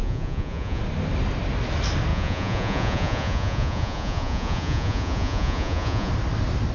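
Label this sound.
wind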